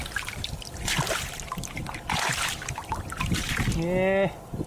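Hands sloshing and splashing through shallow muddy water, in a few short splashes about a second apart, while feeling in the mud for fish. About four seconds in, a man gives a short voiced hum.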